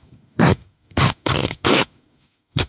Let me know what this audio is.
Ripping a fabric bedsheet close to the mic.